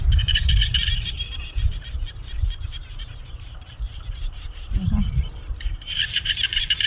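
Frogs calling in a chorus of rapid pulsed trills, in two bouts: one about half a second in, and a louder one near the end.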